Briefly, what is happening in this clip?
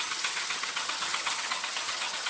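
Mamod Brunel live-steam vertical-boiler locomotive running along the track: a rapid, even chuffing and hiss from its small geared steam engine, with the clatter of its wheels and mechanism.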